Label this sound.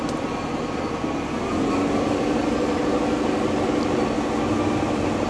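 boat engine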